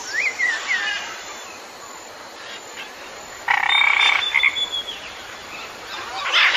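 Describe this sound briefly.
A run of different animal calls, loud stretches of calling separated by quieter gaps.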